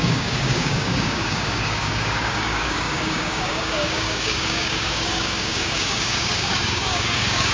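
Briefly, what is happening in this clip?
Heavy rain falling steadily, a constant hiss, mixed with traffic on the wet road: tyres swishing and an engine humming as vehicles pass.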